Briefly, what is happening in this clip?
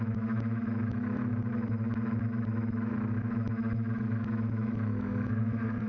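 DJI F550 hexacopter's six electric motors and propellers humming steadily in flight, picked up by the camera on its own frame: a constant low drone with a faint high whine above it.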